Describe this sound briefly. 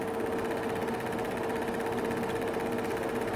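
Film projector running: a steady mechanical whirr with a constant hum tone that never changes.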